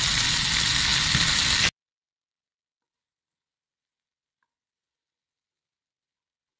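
Baby potatoes in masala sizzling in hot oil in a non-stick pan just after a splash of water has gone in, a steady hiss for about two and a half seconds. Then the sound cuts off suddenly to dead silence.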